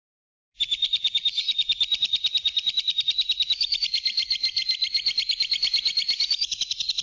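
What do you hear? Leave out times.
Lovebird chattering: shrill, rapid trains of chirps.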